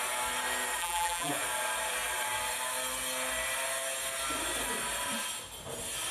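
Electric power tool cutting continuously, a loud steady high-pitched grinding hiss over a motor whine; it eases off briefly near the end.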